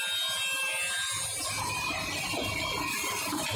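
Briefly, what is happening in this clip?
Double-end CNC tenoning machine running, its spinning cutter heads giving a steady high whine as they machine tenons on the ends of wooden strips.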